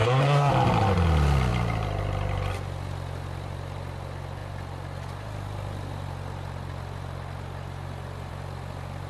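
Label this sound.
car exhaust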